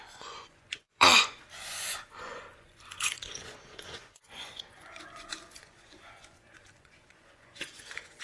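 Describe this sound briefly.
Pani puri (golgappa) being eaten close to the microphone: crisp fried puri shells cracking and crunching between the teeth, with wet chewing of the water-filled shells. The sounds come in irregular bursts with short pauses between mouthfuls.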